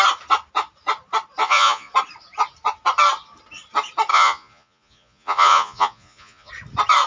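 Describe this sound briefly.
Chickens clucking in quick runs of clucks, one run after another.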